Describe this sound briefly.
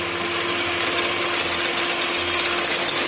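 Electric hand mixer with twin wire beaters whipping cold whipping cream in a bowl, its motor running at one steady pitch.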